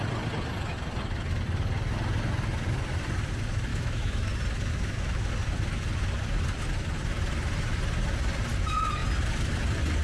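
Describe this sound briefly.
Jeepney's diesel engine running under way, a steady low rumble with road and traffic noise heard from inside the open passenger cabin.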